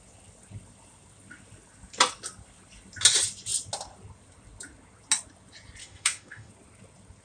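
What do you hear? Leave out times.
Metal spatula scraping and clanking against a stainless steel wok and a ceramic plate as stir-fried food is scooped out, with a string of sharp clanks.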